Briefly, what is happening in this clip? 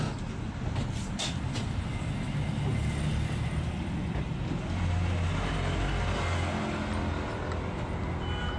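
Inside a city bus: a low rumble while the bus stands still.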